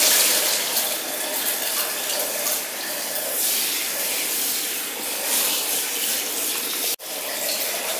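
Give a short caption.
Handheld salon shower head spraying water onto a person's hair and scalp over a shampoo basin: a steady hiss of running water with irregular splashing and crackle as the water hits the hair and hands.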